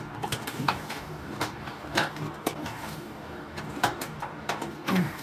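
Irregular small clicks and taps of hands working a fuel line and its clamp onto the check valve fitting of a motorcycle fuel pump assembly.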